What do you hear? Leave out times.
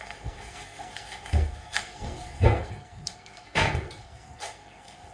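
A few dull knocks and thumps.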